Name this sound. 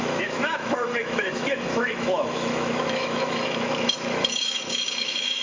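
bench grinder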